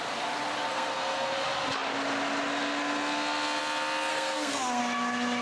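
Škoda Fabia rally car engine at full throttle, its pitch climbing steadily, then dropping sharply about three-quarters of the way through as the driver shifts up a gear and keeps accelerating.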